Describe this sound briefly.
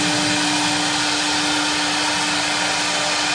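Electric spindle of a four-axis swinging-head CNC router running at speed while carving a white block: a steady whine over a rushing hiss.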